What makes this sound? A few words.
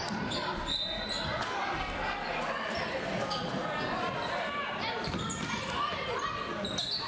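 buzzer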